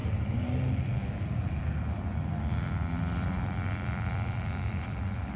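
Many race car engines idling together in a queue, a steady low rumble with a few brief rises in engine note as cars creep forward.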